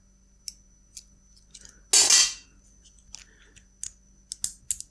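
Metal Allen keys clinking against each other as a smaller hex key is picked out of the set, with light clicks, one louder metallic rattle about two seconds in, and a few sharp clicks near the end.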